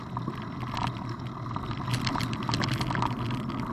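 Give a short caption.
Ride noise from a camera on a moving mountain bike: wind rumble on the microphone and the rattle and crunch of knobby tyres over a rough dirt track, a steady drone peppered with small knocks.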